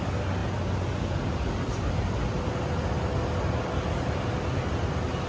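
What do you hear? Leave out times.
A stationary NJ Transit train's engine idling at the platform: a steady low hum over continuous station background noise.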